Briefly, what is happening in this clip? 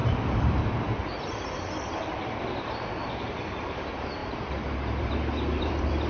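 City street traffic on a wet road.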